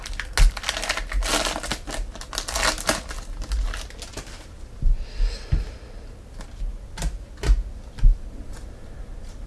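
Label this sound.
card pack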